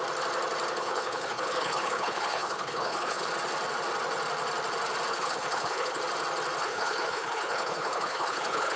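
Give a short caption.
Milling machine's gear cutter cutting the first tooth into a steel gear blank held in a dividing head. The running spindle hums.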